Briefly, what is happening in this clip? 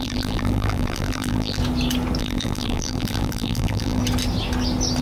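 Chopsticks and spoons clicking and tapping against small ceramic bowls as several people eat, in scattered light clinks. There are faint chirps in the background and a steady low hum underneath.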